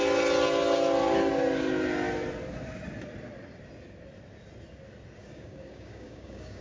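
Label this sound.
freight train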